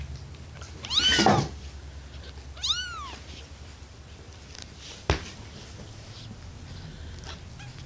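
Very young kittens mewing: two high, arching mews, the louder about half a second in and the other about two and a half seconds in. A single sharp tap follows a couple of seconds later.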